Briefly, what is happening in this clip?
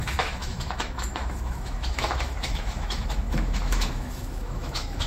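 A cat scuffling on a hardwood floor while it grapples with a catnip toy.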